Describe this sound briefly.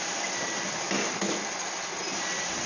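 A conveyor checkweigher line and its label printer-applicator running: steady machine hum and hiss.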